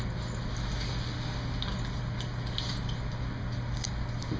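Leather coat rustling and creaking as it is put on, over a steady low hum. About four seconds in comes one sharp click as a snap on the coat's front is fastened.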